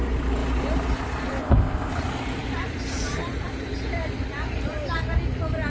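A Suzuki Baleno hatchback's engine idling with a steady low hum, and one loud thump a little under two seconds in.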